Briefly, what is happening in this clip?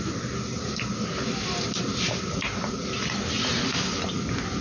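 A baby eating cooked rice with her hands from a stainless steel bowl: soft squishing with small, sharp clicks scattered irregularly.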